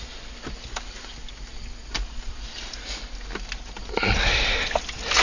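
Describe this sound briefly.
Gloved hands digging by hand through wet mud and standing water at the bottom of an old privy pit, with scattered scrapes and knocks.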